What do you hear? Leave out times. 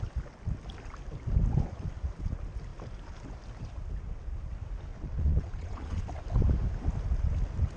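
Wind gusting on the microphone in an uneven low rumble, the loudest sound, over a sea kayak being paddled through the water, with the paddle dipping and water washing along the hull.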